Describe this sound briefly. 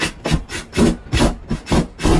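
Hercules 20V cordless drill run in short bursts against wooden wall studs, working screws in the framing, with sharp clicks and knocks that come singly and in fast clusters.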